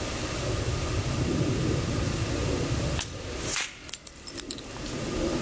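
Long-range air rifle shot at a golf ball 250 yards away: two sharp cracks about half a second apart over a steady rumble and hiss, the second louder, then a few faint clicks. The shot hits the ball.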